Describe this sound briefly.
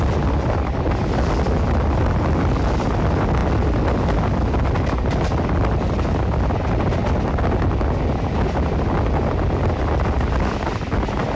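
Wind buffeting the microphone at an open window of a moving train, over the train's running noise on the rails.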